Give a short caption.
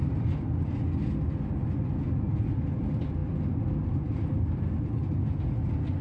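Steady low engine and road rumble heard from inside a moving road vehicle.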